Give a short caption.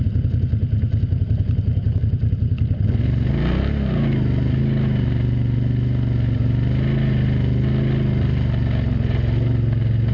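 Can-Am Outlander 800 ATV's V-twin engine idling.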